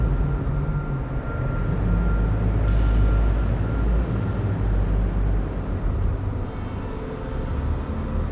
SBG, Puigneró, antigua fábrica - Almacén Fundició Benito
Ambiente de trabajo en uno de los espacios de la antigua fábrica Puigneró que han sido reocupados por la Fundició Benito. Es Agosto y apenas hay una veintena de los alrededor de sesenta trabajadores habituales.